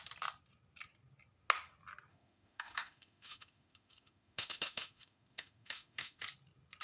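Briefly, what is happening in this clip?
Small loose plastic pieces rattling and clattering in a plastic tub as hard plastic toy animals are pushed in and moved about.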